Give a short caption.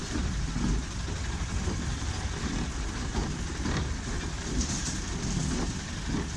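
Narrow-gauge train in motion: a steady rumble and rattle of the carriage running on 2 ft gauge track behind a Baguley-Drewry diesel locomotive.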